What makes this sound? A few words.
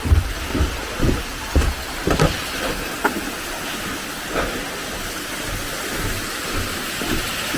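footsteps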